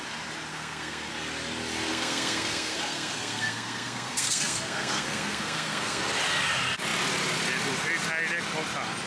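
Road traffic at night: car and motorbike engines passing, with people's voices in the background, some talk near the end.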